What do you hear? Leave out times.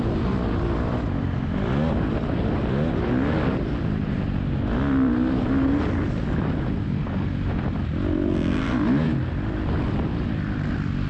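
Motocross motorcycle engines racing, revving up and falling back again and again as the throttle is opened and shut.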